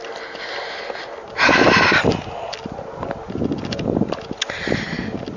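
Footsteps crunching on a dirt-and-gravel track during a walk, with a brief, louder whoosh of noise about one and a half seconds in.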